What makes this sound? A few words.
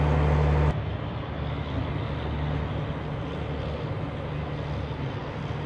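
train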